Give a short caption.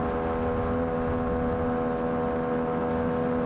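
Inflatable jetboat's engine running at speed with a steady drone.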